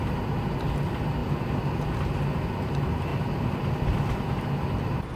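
Steady rumble and hiss of a jet airliner's engines, heard inside the cabin while the plane is on the tarmac. It changes abruptly shortly before the end.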